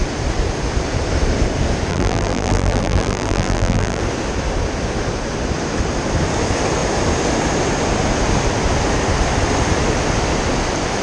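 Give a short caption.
Surf breaking and washing against a rocky lava shoreline, with wind rumbling on the microphone.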